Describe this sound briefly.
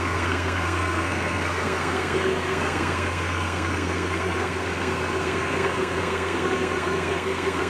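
Victor mini stone flour mill running steadily: its electric motor gives a constant low hum under the rasp of the grinding stones milling grain into fine flour.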